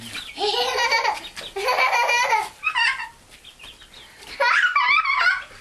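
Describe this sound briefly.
A flock of hens clucking as they are chased around a coop, a steady stream of short high calls.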